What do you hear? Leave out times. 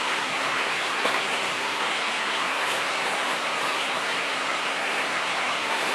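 Steady rush of flowing river water.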